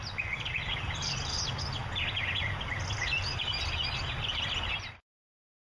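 Small birds chirping and twittering in quick, overlapping calls over a steady low background rumble; the sound cuts off abruptly about five seconds in.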